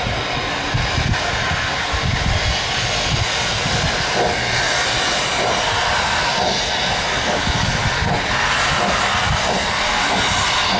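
Distant narrow-gauge steam locomotive getting under way, its exhaust beats starting about four seconds in and coming slowly and unevenly, with a steam hiss. Wind buffets the microphone throughout.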